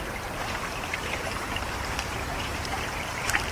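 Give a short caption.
Shallow creek trickling steadily over rocks, with a few scattered light clicks.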